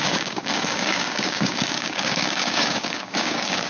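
Plastic courier satchel crinkling and rustling in a continuous run of sharp crackles as hands rummage inside it and pull at its contents.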